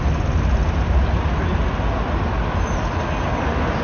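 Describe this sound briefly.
City street traffic: cars and taxis running along the road in a steady rumble.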